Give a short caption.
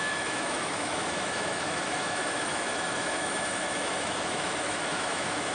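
Helicopter in cruise flight heard from inside the cabin: a loud, steady rush of rotor and engine noise carrying two thin, steady high whines.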